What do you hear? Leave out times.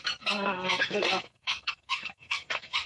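A small dog whining.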